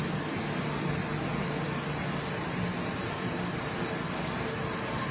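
Printing press running: a steady mechanical noise with a low hum.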